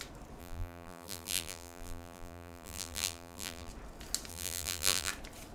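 Wax paper wrapper of a 1979 Topps basketball pack crinkling and tearing in a series of short bursts as it is peeled open.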